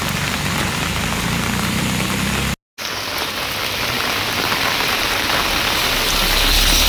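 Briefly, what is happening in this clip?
Bus engine running with a low hum under a steady hiss of road and wind noise.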